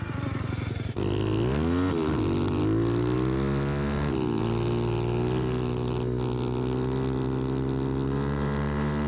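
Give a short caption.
Pit bike engines running on the ice in three cut-together stretches: first a steady, even engine note.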